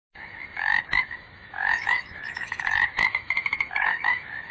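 Frog croaking over and over, a string of short croaks with sharp clicks among them, starting about half a second in.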